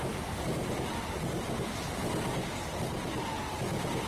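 Bombardier Class 387 Electrostar electric multiple unit running past the platform at speed: a loud, steady rush of wheels on rail and train noise, with a faint steady high tone in it.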